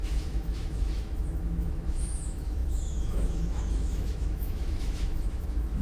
Vicolo dei Calafai, Trieste, Italy - near Comando Militare
night creatures and their doings
8 September 2013